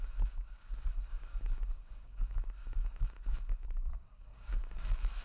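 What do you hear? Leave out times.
Wind buffeting the microphone during a fast downhill run on a dirt-jump hardtail, with a steady low rumble of the slick tyres rolling over the dirt trail.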